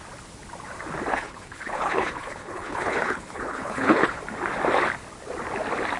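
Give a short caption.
Footsteps wading through a shallow river, each step a splash of water.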